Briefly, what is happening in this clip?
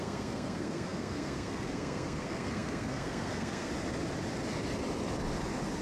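Surf washing up over the sand at the water's edge.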